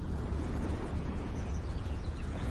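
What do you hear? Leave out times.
Outdoor nature ambience.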